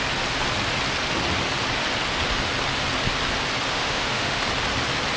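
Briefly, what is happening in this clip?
Steady rain falling.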